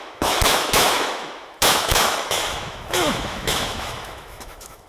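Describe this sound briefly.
Semi-automatic pistol firing through a USPSA stage.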